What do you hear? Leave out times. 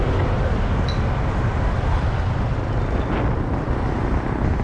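Wind rumbling on the microphone of a moving vehicle, over steady road and traffic noise.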